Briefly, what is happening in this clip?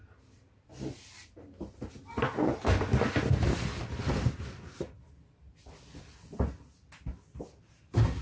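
Paper carry bags and a paper box being handled and set onto a cabinet shelf: crinkling paper and knocks, in a few bouts.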